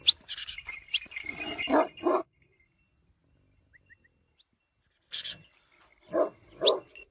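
Turkish shepherd dog barking: two barks in quick succession about two seconds in, and two more about six and a half seconds in.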